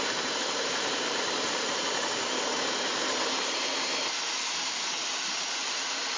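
Black & Decker electric hand mixer running steadily, its wire beaters whisking the egg-yolk base for a mayonnaise in a glass measuring cup.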